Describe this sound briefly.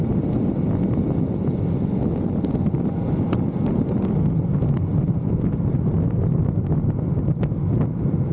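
Indian Scout V-twin motorcycle engine running steadily at cruising speed, a continuous low drone mixed with wind rushing over the microphone.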